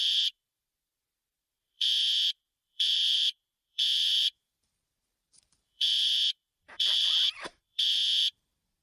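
Fire alarm horn sounding the temporal-three evacuation signal: groups of three loud, high-pitched blasts about a second apart, each group followed by a pause of about a second and a half.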